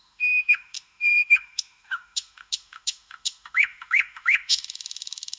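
Nightingale singing: a few long, pure whistled notes, then a string of sharp clicking notes and rising chirps, breaking into a fast rattling trill near the end.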